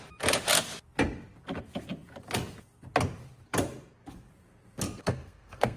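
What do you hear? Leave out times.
Hard plastic trim panels around a Tesla Model X's frunk tub being pressed and knocked into place.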